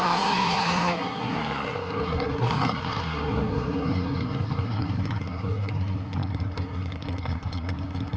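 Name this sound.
tractor engine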